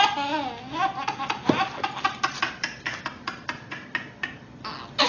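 Baby laughing in fits of high giggles: one burst at the start and another near the end. Between them come many light clicks and taps.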